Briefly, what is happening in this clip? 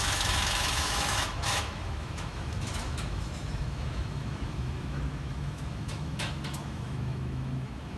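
Truck-mounted crane's engine running steadily with a low hum while it lifts a level-crossing warning pole.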